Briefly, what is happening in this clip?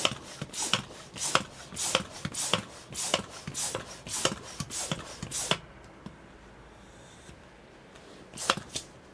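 Hand pump inflating a heart-shaped latex balloon.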